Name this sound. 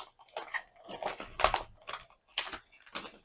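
plastic bag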